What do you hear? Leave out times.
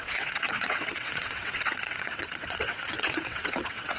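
Steady rain falling with many fine drop ticks.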